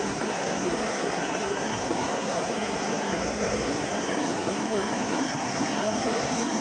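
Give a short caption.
Gas-fired popcorn machine running while its oil heats: a steady, even roar from the burner under the stainless-steel kettle as the stirrer turns slowly.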